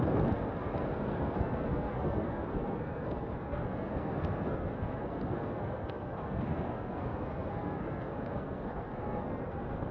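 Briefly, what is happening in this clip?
Steady riding noise from a camera on a moving bicycle.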